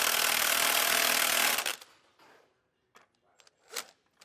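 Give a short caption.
Cordless impact wrench with a deep socket backing off tight, fine-threaded U-bolt nuts on a truck axle.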